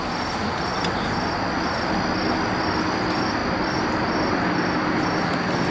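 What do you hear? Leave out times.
Crickets and other insects trilling steadily, over a low engine-like drone that slowly grows louder.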